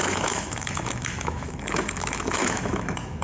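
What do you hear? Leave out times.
Clear plastic toy packaging crinkling and crackling as it is handled and pulled open, in irregular bursts of sharp crackles.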